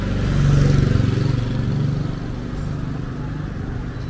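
A motorbike engine passing close by, rising to its loudest about a second in and then fading, over steady street traffic noise.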